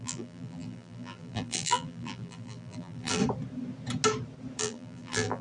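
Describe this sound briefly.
Small metal tool clicking and tapping against the metal connecting strip on a pair of 18650 battery cells: about ten sharp, irregular clicks, over a low steady hum.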